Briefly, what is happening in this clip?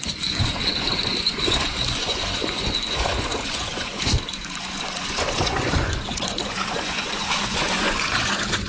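Baitcasting fishing reel.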